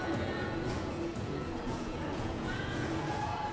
Magasin. Recorded during the workshop Urban/Sound/Interfaces